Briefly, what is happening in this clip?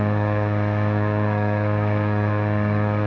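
Radio-controlled model aircraft engine heard close up, running steadily at low throttle.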